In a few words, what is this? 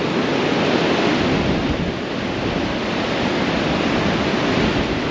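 ocean surf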